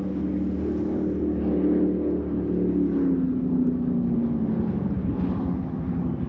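High-performance powerboat engines running hard as the boat passes, the pitch of the engine note dropping as it goes by.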